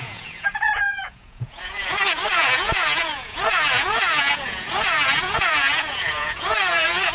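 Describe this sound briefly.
Handheld electric wood planer running against a board edge.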